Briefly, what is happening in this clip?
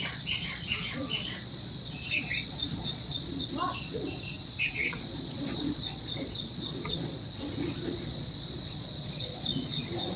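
Steady, high-pitched insect chorus, with faint short chirps scattered through it.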